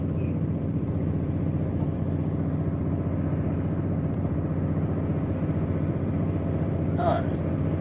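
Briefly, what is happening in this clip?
Train running, heard inside the passenger carriage.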